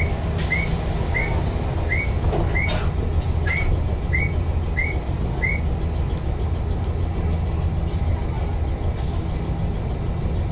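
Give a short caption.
Tram standing still: a steady low hum.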